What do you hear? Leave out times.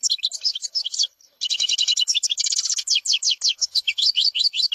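Wild-caught European goldfinch singing: bursts of fast, high twittering notes broken by short pauses.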